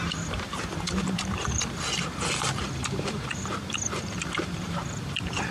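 Mouth sounds of eating spicy noodles: irregular lip-smacking and chewing clicks, with a short hiss about one and a half seconds in.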